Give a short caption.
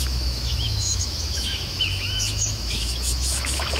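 Outdoor ambience: a steady high-pitched insect drone with many short bird chirps scattered through it, over a faint low rumble.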